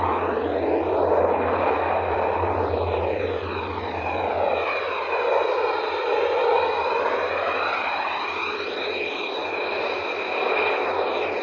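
Turbofan engines of fighter jets taxiing, among them an F-15E Strike Eagle: a steady high-pitched turbine whine over a dense rush of jet noise, with a sweeping, phasing quality as the aircraft move past.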